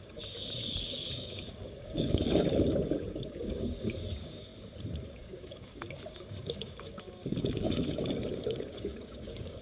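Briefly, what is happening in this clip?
Scuba diver breathing through a regulator underwater: short hissing inhalations and louder rumbling gushes of exhaled bubbles, a few breaths over the stretch, over a steady fine underwater crackle.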